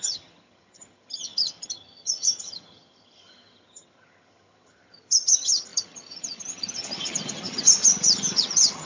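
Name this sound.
bird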